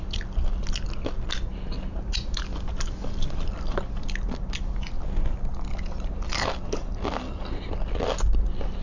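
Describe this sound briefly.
Two people eating tacos: repeated crunchy bites and wet chewing, with many short, sharp crunches throughout.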